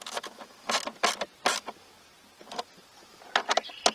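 Irregular metal clicks and scrapes of a hand tool and terminal bolt hardware as battery cables are fitted and tightened onto the terminals of a 12V lithium battery, in clusters about a second in and again near the end.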